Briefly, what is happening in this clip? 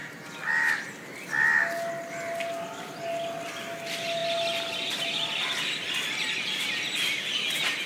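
Birds calling at dusk.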